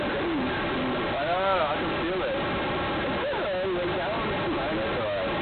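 Indistinct voices talking quietly, with a louder rising-and-falling vocal sound about one and a half seconds in, over a steady background hiss.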